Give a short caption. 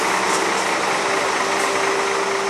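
Scania P400 front-lift garbage truck's engine running at a low-rev rumble while the lift arms lower an emptied bin.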